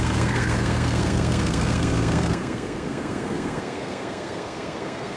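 A vehicle's engine runs with a steady low drone, heard from inside the cabin. About two and a half seconds in it cuts abruptly to the even rush of heavy surf breaking.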